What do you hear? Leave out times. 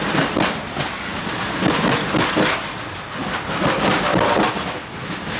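A freight train passing close by: two Alco diesel locomotives running in multiple approach, and the sound builds to a loud pass. Tarp-covered pulp wagons follow, their wheels clattering rhythmically over the rail joints.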